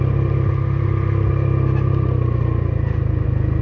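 CPI Tyke 100 motorcycle's engine running steadily while riding, recorded from the bike itself.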